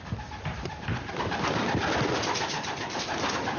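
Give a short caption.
A pigeon flapping its wings in rapid, continuous flurries as it flies about inside a room.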